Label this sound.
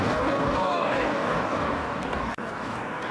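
car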